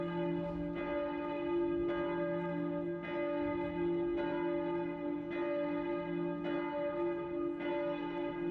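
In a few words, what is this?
church bell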